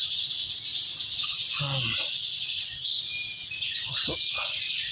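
A steady, high-pitched chorus of insects, with a few short bird chirps over it.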